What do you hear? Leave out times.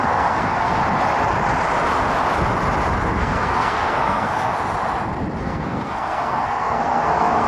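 Road traffic on a wide multi-lane street: a steady wash of car tyre and engine noise from vehicles passing through a signalized intersection.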